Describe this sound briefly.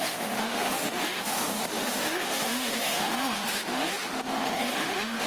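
Several 85 cc two-stroke motocross bikes revving hard together, their high engine notes rising and falling and overlapping without a break.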